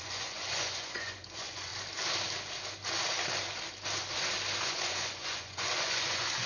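Plastic packaging rustling and crinkling irregularly as it is handled and unwrapped, with a low steady hum underneath.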